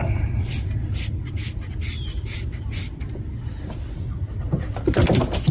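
Fishing reel being wound in, with a regular ratcheting click about two to three times a second. A few loud knocks and rattles of handling follow near the end.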